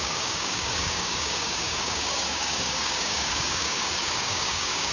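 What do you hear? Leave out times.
A steady, even rushing noise.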